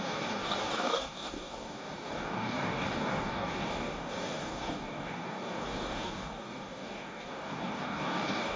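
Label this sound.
snow carving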